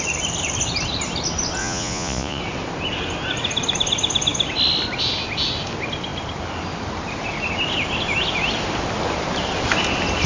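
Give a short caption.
Songbirds chirping and trilling over a steady rush of background noise, fading in from silence and growing louder.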